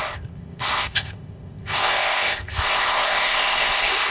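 Battery-powered Alps tin toy crane's small electric motor and gear train whirring as the cable winch works the magnet lifting the bucket. It starts and stops a few times, then runs steadily for the last couple of seconds.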